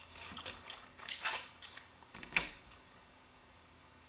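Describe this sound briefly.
Paper and small craft tools handled on a work table.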